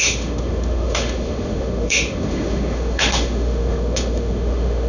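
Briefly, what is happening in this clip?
Steel nail nippers cutting through thick, fungus-thickened toenails: a sharp snap with each cut, four loud ones and a few fainter clicks in between, over a steady low hum.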